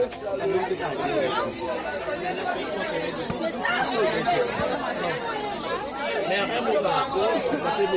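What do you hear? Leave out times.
Several people talking over one another in lively chatter. Nothing else stands out.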